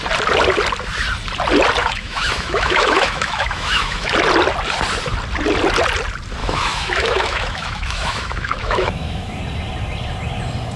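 Boots wading through shallow flooded swamp water, sloshing and splashing with each step, roughly once a second. The wading stops about nine seconds in, leaving a faint steady outdoor hush.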